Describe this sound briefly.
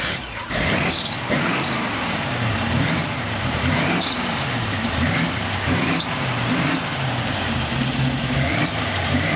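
Small-block Chevy V8 with headers being revved over and over.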